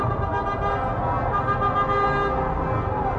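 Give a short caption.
Many car horns honking at once in a street celebration, long overlapping blasts over a dense din of traffic and crowd.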